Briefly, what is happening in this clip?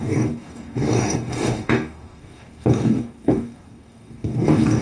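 Heavy Nissan S14 steering knuckles with wheel hubs being shifted and set down on a concrete floor: a run of short scraping, rubbing sounds broken by three sharp metal knocks.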